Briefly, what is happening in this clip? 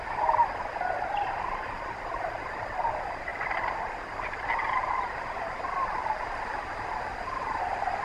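A large flock of sandhill cranes calling together: many overlapping rolling, rattling calls in a continuous chorus, with a few louder calls standing out now and then.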